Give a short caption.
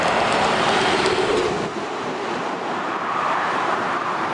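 Continuous road traffic noise from lorries and cars passing on a dual carriageway: a steady rush of tyre and engine noise that swells gently as vehicles go by.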